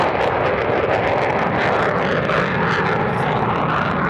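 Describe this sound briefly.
Military jet aircraft engine noise.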